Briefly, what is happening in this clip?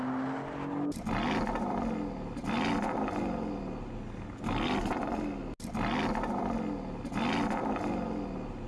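2024 Porsche Cayenne S's 4.0-litre twin-turbo V8 accelerating hard, the engine note surging and climbing with revs and gearshifts.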